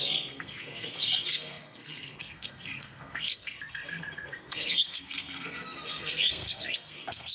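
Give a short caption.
Budgies (budgerigars) warbling and chattering without pause: a dense stream of quick, high chirps, trills and squawks, the warble typical of a male budgie. A few sharp clicks break through now and then.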